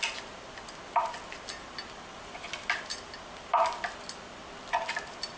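Chef's knife slicing through a log of rolled crescent dough and knocking on a wooden end-grain cutting board: a series of sharp taps, about one a second, the loudest a little past three and a half seconds in.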